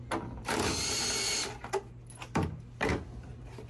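A 3/8-inch cordless power tool with a 10 mm socket runs with a steady whine for about a second, backing out a bolt. A few sharp clicks and knocks follow, the loudest near the end.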